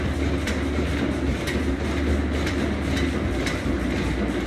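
Vintage stationary engine running at a steady slow pace: a continuous low drone with a sharp tick about twice a second.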